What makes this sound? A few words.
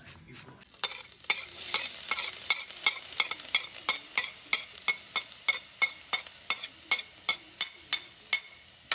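frying food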